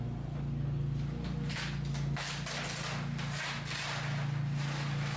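Plastic sheeting rustling and crinkling as it is pulled and handled, with small knocks, over a steady low hum.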